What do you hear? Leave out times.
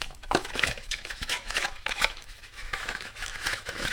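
A cardstock pillow box being handled and folded: irregular scratchy rubbing and rustling of card paper, with many small clicks and taps.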